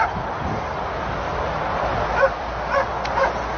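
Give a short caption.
Dog giving short, high-pitched yelping barks.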